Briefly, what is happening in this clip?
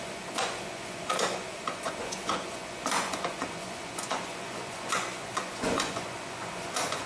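Irregular sharp clicks and clinks of screws and metal parts being handled as a blower motor's mounting screws are started by hand.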